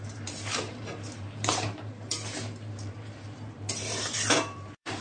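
Metal spatula scraping and stirring rice around a metal wok as the rice fries, in several separate scraping strokes over a steady low hum. The sound cuts out for an instant near the end.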